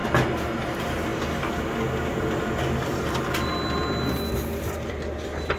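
Office multifunction copier running a print job: a steady mechanical hum, with a click about half a second in and a thin high whine joining about three and a half seconds in.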